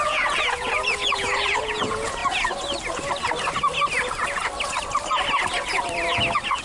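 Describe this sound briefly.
Domestic chickens: many young chicks peeping in quick, dense chirps, mixed with lower, longer clucking calls.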